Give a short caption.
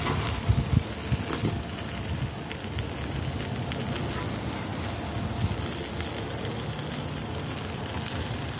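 Small open cooking fire crackling under a portable grill while a whole stuffed salmon cooks over it in a hinged wire grill basket.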